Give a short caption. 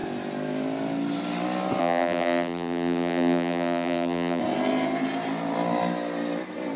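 Yamaha YZF-R1 superbikes' inline-four engines running hard around the circuit, the engine note rising and falling with throttle and gear changes.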